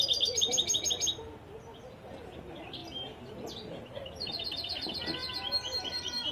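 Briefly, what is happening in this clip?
Caged European goldfinch singing.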